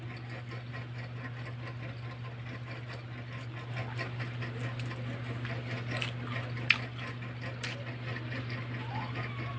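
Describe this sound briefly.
Mouth eating grapes pulled off the bunch: small wet clicks and smacks of lips and teeth.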